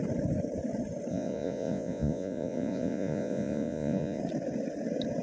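Paneer pakoras deep-frying in hot oil in a pan over a portable gas stove: a steady low rushing noise with a few faint crackles from the oil.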